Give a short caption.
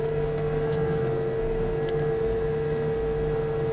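Steady electrical hum made of several constant tones, with a few faint, short clicks scattered through it.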